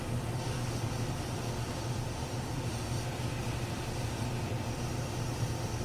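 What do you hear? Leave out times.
Airbrush spraying paint at low air pressure: a steady hiss that rises and falls a little, over the constant hum of the air compressor feeding it.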